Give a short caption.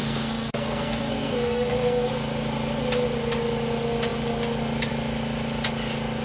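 A steady mechanical drone with a constant low hum.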